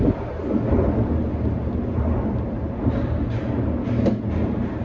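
Shonan Monorail 5600-series suspended monorail car running, with a steady deep rumble from its rubber tyres and running gear inside the enclosed track beam. A few light clicks come about three to four seconds in.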